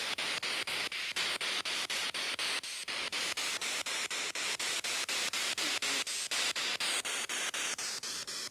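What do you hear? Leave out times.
Spirit box radio sweeping through stations.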